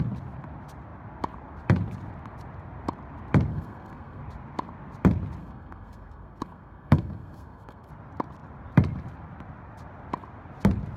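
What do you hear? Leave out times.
Tennis ball hit against a practice wall in a steady solo rally: racket strikes, the ball hitting the wall and bouncing on the hard court.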